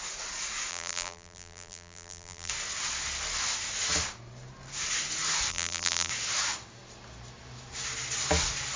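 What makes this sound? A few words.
hands rubbing semolina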